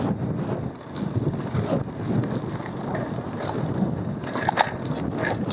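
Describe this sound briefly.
Cube Analog hardtail mountain bike being ridden over a dirt trail: a steady tyre rumble, with sharp clicks and rattles from the bike jolting over bumps.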